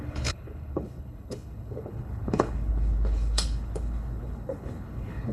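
Sharp plastic clicks and taps, roughly one a second, as 18650 lithium-ion cells are pressed into snap-together 3D-printed plastic cell holders. A low handling rumble runs through the middle.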